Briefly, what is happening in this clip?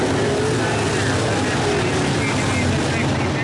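IMCA Modified race cars' V8 engines running hard around a dirt oval, the pitch rising and falling as the cars go down the straights and through the turns. Voices are mixed in.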